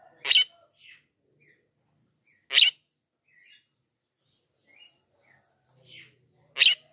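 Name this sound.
myna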